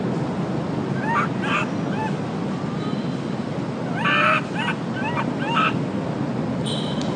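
Macaque calling: short squeaky calls that rise and fall in pitch, a couple about a second in, then a quicker cluster from about four to five and a half seconds in.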